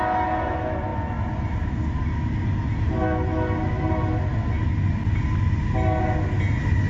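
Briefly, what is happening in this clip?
Diesel freight locomotive's air horn sounding the grade-crossing signal, long, long, short, long, as the train closes on the crossing. Under it is the rising rumble of the engines and the wheels on the rails as the locomotives pass.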